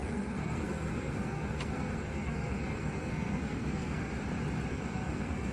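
Steady low rumble of a Metra commuter train standing at the platform with its diesel locomotive running, and a faint click about two seconds in.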